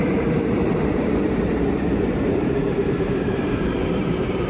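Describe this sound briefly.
Seoul Line 2 electric subway trains.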